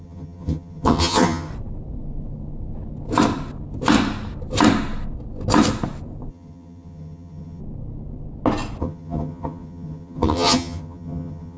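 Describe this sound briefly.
Large kitchen knife chopping firm food on a wooden cutting board.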